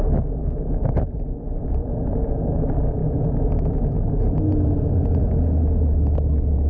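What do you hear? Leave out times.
Loud, steady low rumble of road and traffic noise picked up while riding a Segway Ninebot Max G30LP electric kick scooter through city streets.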